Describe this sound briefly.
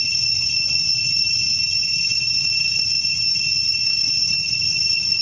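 Cicadas droning: a loud, steady high-pitched whine that never pauses.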